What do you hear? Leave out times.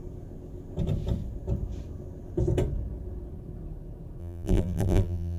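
Toyota 4Runner's CRAWL control working the ABS brake actuator while the truck creeps: short clunks and brief buzzes at irregular intervals over the low steady running of the engine.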